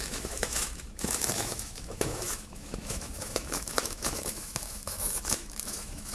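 Clear plastic shrink-wrap being pulled and torn off a record sleeve, crinkling and crackling in quick irregular clicks throughout.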